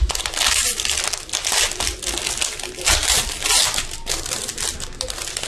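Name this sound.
foil wrapper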